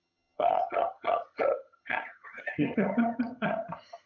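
Men laughing heartily over a video call: after a brief silence, a loud run of short ha-ha pulses about half a second in, then lower, longer laughter near the end.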